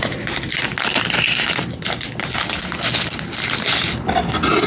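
Small clear plastic bag crinkling irregularly as hands open it to take out a crystal pendulum. The crinkling stops near the end.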